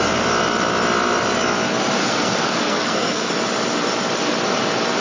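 A 2-ton Carrier Performance Series central air-conditioner condenser running steadily: the top fan's even rush of air, with a few faint steady tones.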